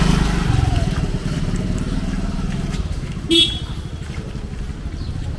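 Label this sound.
motorcycle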